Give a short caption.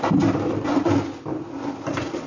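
Broken concrete and rubble being scraped, knocked and clattered by hand, an irregular run of scrapes and knocks with short pauses.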